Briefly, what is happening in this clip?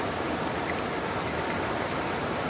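Shallow mountain river running fast over rocks and small rapids: a steady, even rush of water.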